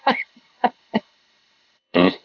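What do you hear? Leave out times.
Short, pitched bursts of a person's voice without words.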